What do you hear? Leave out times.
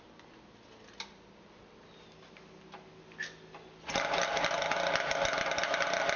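Yamaha YL1's 100cc two-stroke twin racing engine with a GYT kit.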